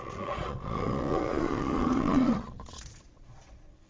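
Small hand plane taking one long shaving stroke along the edge of a pressure-treated wooden shaft, chamfering it. The scraping lasts about two and a half seconds and fades out near the three-second mark.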